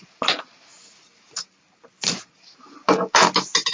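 Short, sudden scrapes of a knife trimming loose serving-twine ends off a served rope, the last step of repairing damaged serving. About three seconds in comes a louder cluster of rubbing and knocking as the hands grip and roll the served rope.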